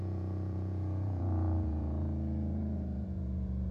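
2011 Ram 1500's 5.7-litre Hemi V8 idling through a muffler delete, with an open, deep exhaust note. About one and a half seconds in, a light blip of the throttle raises the pitch briefly, and the engine then eases back down to idle.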